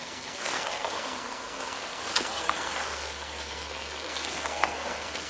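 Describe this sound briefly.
A spoon stirring grated carrots and sugar in a metal pot over the heat.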